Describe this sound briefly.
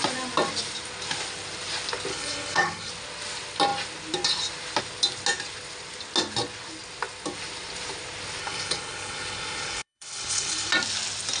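Chicken pieces frying in soy sauce in a nonstick pan, a steady sizzle under irregular sharp clicks and scrapes of a spatula against the pan as it is stirred.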